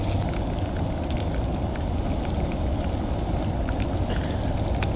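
Breaded catfish chunks frying in oil in a skillet on a propane camp stove: a steady sizzle with scattered small pops and crackles.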